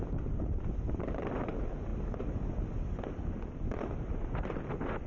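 Wind buffeting the microphone over the rush of water churning at the base of a large ship's hull as it slides into the river at its launch, with a string of irregular sharp cracks through it.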